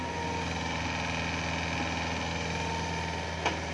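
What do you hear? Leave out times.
Hitachi Zaxis 48U mini excavator working its arm and bucket, its four-cylinder Yanmar 4TNV88 diesel running steadily under a steady high whine, with a few short knocks along the way. This is a working test of the machine after a control valve repair.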